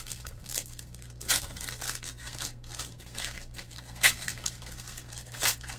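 Plastic wrapper of a basketball trading-card pack crinkling and tearing as it is ripped open by hand, a dense run of crackles with a few sharper snaps.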